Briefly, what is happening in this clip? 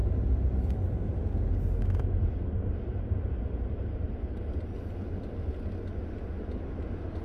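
Car driving along a road.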